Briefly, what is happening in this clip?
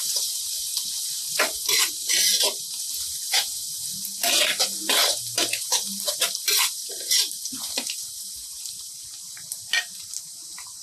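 Chopped onion, garlic and shallots sizzling in oil in a stainless steel wok, with a metal spatula scraping and clattering against the pan at irregular moments as they are stirred.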